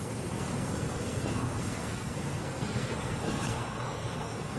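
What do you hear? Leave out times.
Freight cars of a double-stack container train rolling past, with a dense clatter of wheels on rail.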